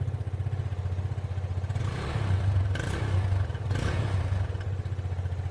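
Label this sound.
motorcycle exhaust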